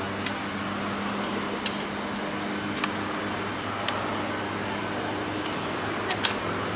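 Ceremonial rifle handled in an honor-guard drill: about six short, sharp clicks and clacks at uneven intervals. A steady low hum runs under them.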